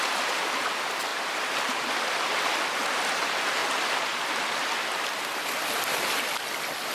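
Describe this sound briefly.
Mountain stream rushing over rocks: a loud, steady hiss and splash of flowing water.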